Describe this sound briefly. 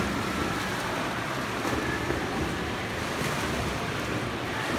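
Steady splashing of several children swimming laps in an indoor pool, their kicking and arm strokes churning the water.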